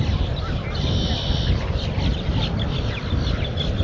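Wind buffeting the microphone, with wetland birds calling over it: many short chirps, and two longer buzzy calls about a second in and near the end.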